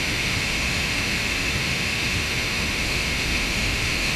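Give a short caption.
Steady rushing of a small waterfall plunging into a rock pool in a narrow stone gorge, an even hiss-like wash of water. A single brief low thump comes late on.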